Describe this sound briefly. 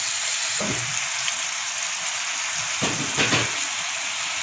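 Small fried birds sizzling steadily in sauce in a frying pan while being stirred with chopsticks, with scattered clicks of the chopsticks against the pan.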